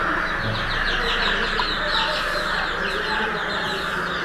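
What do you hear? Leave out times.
Young chicks peeping without pause: many short, falling cheeps in quick succession.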